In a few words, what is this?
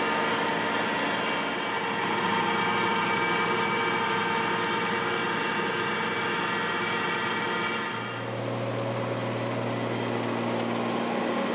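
tractor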